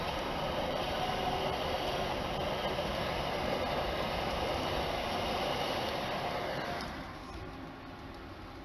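Passenger train passing on the line below, a steady rolling rumble of wheels on track that fades away about six and a half seconds in.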